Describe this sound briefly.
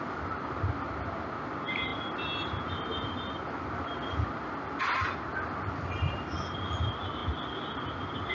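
Steady low background noise with scattered faint, short high-pitched tones.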